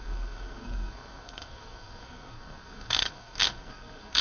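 Clicking of a computer's controls: two faint ticks about one and a half seconds in, then three sharp clicks near the end, the second about half a second after the first and the third nearly a second later.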